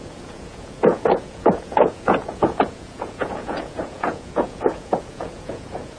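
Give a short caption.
Horses' hooves clopping at a walk.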